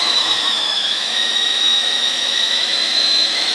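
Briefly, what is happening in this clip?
Electric motors and rotors of a small coaxial RC helicopter whining at just under hover throttle.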